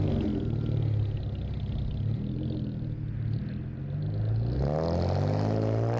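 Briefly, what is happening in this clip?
Chevrolet Camaro engine running.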